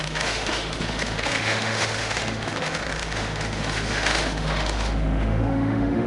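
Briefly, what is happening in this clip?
Plastic packaging crinkling as a courier mailer bag and the clear inner bag are handled and pulled apart.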